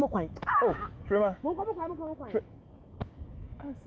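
Loud shouted exclamations with steep rises and falls in pitch during the first two and a half seconds, then a quiet stretch broken by a single click.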